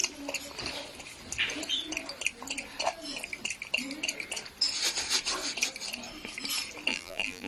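Raccoon lapping water from a glass mug: faint, quick wet licks and clicks of its tongue in the water.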